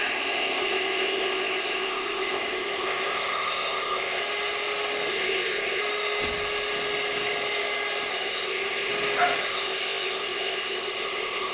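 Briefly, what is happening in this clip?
Electric hand mixer running steadily, its beaters whipping egg whites with cream of tartar into meringue in a plastic bowl.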